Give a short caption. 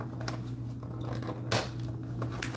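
A cardboard 2020 Select football hanger box of trading cards being handled and torn open.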